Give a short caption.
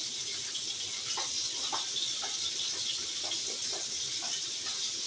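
Food frying in a skillet on the stove: a steady sizzle with scattered pops and crackles.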